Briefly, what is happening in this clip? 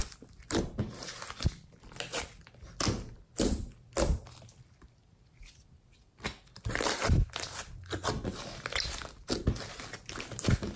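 Hands squeezing, folding and stretching a sticky, glossy slime: a run of irregular sticky clicks, crackles and pops.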